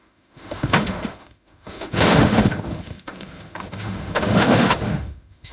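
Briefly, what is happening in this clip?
Irregular knocking, clatter and rustling as a portable sawmill head and its parts are unpacked: metal parts bumping and cardboard and plastic wrapping being handled, in stop-start bursts.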